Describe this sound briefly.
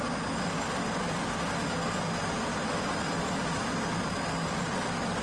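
Hwacheon Hi-M G1 vertical machining center finish-milling graphite with a 4 mm end mill, spindle at 12,000 rpm: a steady, even machining hiss with a thin high whine over it.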